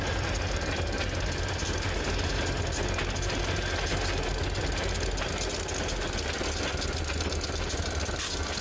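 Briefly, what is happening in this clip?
Several diesel-electric freight locomotives of a Pan Am Railways train passing close by, their engines running with a steady deep rumble.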